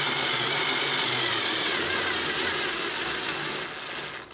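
Ryobi 4V cordless screwdriver's motor running as it drives a 2-inch coarse screw into pressure-treated pine, its whine sliding down in pitch as it slows under the load. It weakens and stops near the end.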